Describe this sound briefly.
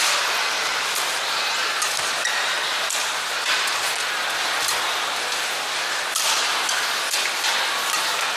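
Badminton rally.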